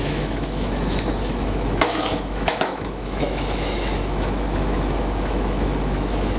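A kitchen knife cutting through apple and knocking on a plastic cutting board, a few sharp taps in the first half, over a steady background sound.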